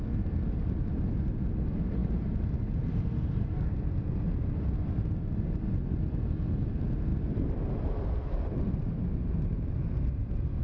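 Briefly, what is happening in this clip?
Yamaha FZ1's inline-four engine running on the move, with heavy wind rumble on the helmet-mounted microphone.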